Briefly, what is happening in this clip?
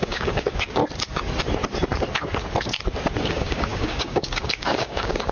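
Close-miked mouth sounds of eating soft cream cake: wet, sticky chewing and lip smacking with many small clicks, and a spoon scraping through the cake.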